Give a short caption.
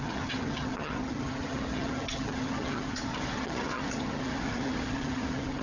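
Metal spatulas clicking and scraping against a cutting board and each other, a dozen or so sharp irregular clicks, over a steady low hum and a constant hiss.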